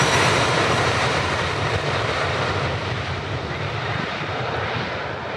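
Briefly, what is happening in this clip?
Four GE CF6-80 turbofans of a Boeing 747-400 spooling up to takeoff thrust.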